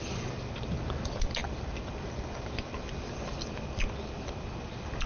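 A person quietly eating soft mashed potatoes, with faint chewing and three sharp clicks spread through it.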